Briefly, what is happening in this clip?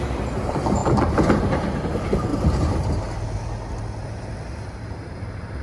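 Semi-truck pulling a box trailer, with a pickup truck, driving across a railroad grade crossing.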